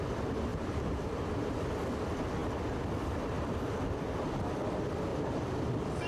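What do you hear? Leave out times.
Moving passenger train heard from inside the carriage: a loud, steady rush of wheel and track noise.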